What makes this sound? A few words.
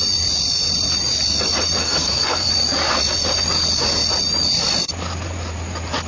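insect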